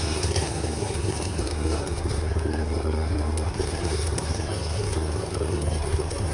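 A steady low hum with a hiss over it, and a few faint soft scrapes of a wooden spatula pressing a chilla in a nonstick pan.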